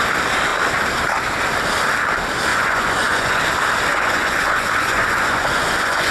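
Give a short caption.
Fire hose quick-attack line spraying water onto burning branches: a steady hiss of spray with scattered small crackles.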